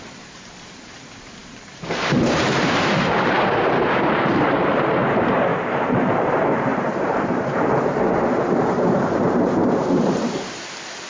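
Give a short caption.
Thunder from close lightning strikes during a heavy thunderstorm.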